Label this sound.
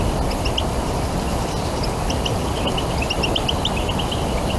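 finch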